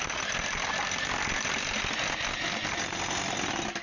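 Handheld electric power tool running hard against the trench floor, a dense rattling noise over a steady high whine, cutting off abruptly about four seconds in.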